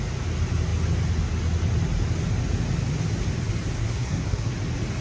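WashWorld Razor Edge touch-free automatic car wash working over the car, heard from inside the cabin: a steady low rumble with an even hiss, without breaks.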